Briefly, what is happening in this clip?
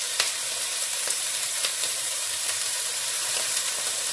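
Kimchi fried rice sizzling steadily in a hot aluminium wok as spoonfuls of kimchi juice go in, with a few light clicks.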